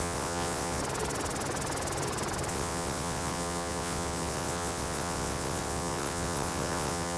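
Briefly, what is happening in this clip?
Helicopter noise heard from on board: a steady, dense rush of rotor and turbine sound with a low hum, unchanging throughout.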